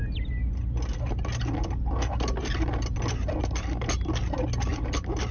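Miniature model hand pump being worked by its handle: a fast, irregular run of small clicks and rattles that starts about a second in.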